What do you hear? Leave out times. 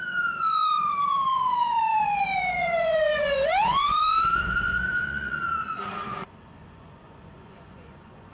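Steady low background rumble.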